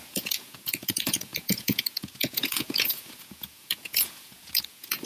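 Typing on a computer keyboard: soft key clicks in quick, irregular runs.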